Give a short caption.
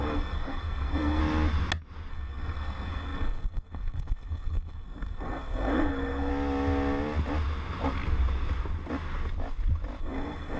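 ATV engine revving under hard riding, its pitch rising and falling again and again as the throttle is opened and closed, over a heavy wind rumble on the mounted camera. A few sharp knocks from the machine hitting bumps break through.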